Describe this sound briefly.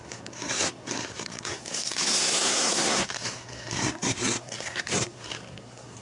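Handling noise of the recording device being picked up and moved about, mixed with rustling, crinkling and clicks as things are set out on a table.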